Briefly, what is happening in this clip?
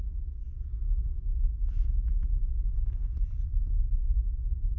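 Steady low rumble and hum of the ferry's engines while under way, heard inside a small sleeping berth, with a few faint clicks and soft rustling.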